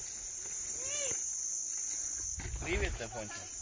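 A steady, high-pitched chorus of insects buzzing in dry scrub, its strength shifting a little partway through, with faint men's voices in the background.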